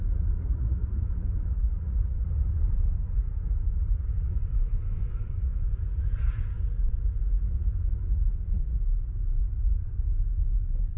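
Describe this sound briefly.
Steady low rumble of a car driving along, heard from inside the cabin: road and engine noise.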